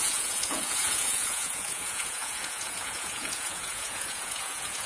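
Onions and ginger-garlic paste sizzling in hot oil in a non-stick pot, a steady crackling hiss. For the first second or two a wooden spatula stirs them and the sound is a little louder; then it settles to a steady sizzle. The paste is being fried to cook off its raw smell.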